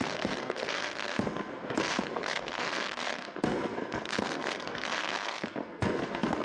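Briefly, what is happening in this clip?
Fireworks display: aerial shells bursting in rapid, overlapping bangs and crackles that never let up.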